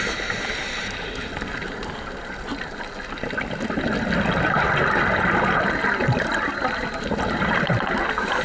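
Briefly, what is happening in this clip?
Scuba diver breathing through a regulator underwater.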